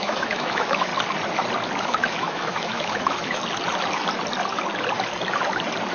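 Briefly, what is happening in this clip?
Steady rushing sound of a flowing stream, a water-sound bed.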